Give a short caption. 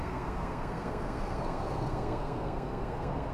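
Steady highway traffic noise: an even low rumble with no single vehicle standing out.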